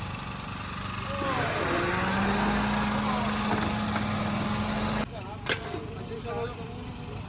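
Electric countertop blender motor running with a steady hum, coming in about one and a half seconds in and cutting off abruptly about four and a half seconds in. Voices and street noise are heard around it.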